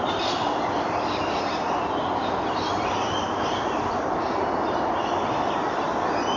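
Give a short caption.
Outdoor ambience: birds chirping and calling on and off over a steady background hiss.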